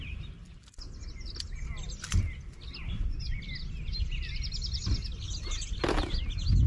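Songbirds chirping, with a fast trill in the middle, over quiet open-air background. There is a knock about two seconds in and a sharp click about five and a half seconds in. Near the end a loud, steady low rumble sets in.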